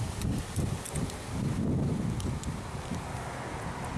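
Wind buffeting the microphone in irregular gusts, with a few faint small clicks in the first half.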